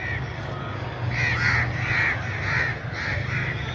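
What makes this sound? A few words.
crow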